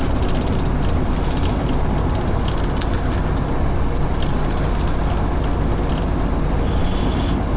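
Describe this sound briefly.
Steady engine and road noise of a truck driving along.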